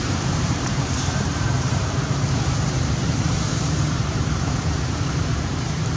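Steady outdoor background rumble and hiss, heaviest in the low end, with no distinct events.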